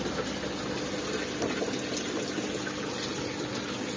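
Water running steadily into a tub of young koi, with a faint steady hum underneath.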